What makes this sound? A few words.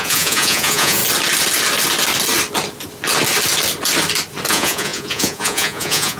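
paper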